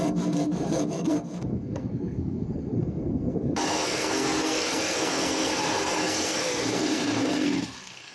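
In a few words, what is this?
power tool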